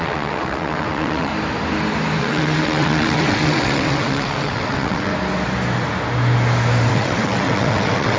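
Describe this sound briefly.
KTM Komuter electric train running into the platform.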